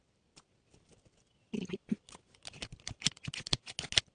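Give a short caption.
Cream cheese being spooned into a plastic tub of whipped cream: a couple of soft knocks.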